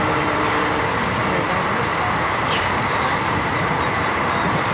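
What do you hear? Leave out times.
Passenger train running on the rails, heard from aboard: a steady rumble and rattle of the wheels and coach.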